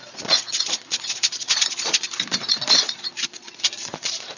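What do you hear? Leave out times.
Glass bottles clinking and knocking together in plastic crates as the crates are lifted and carried.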